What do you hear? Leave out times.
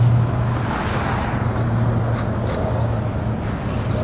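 Outdoor ambience with small birds chirping repeatedly over a steady low hum.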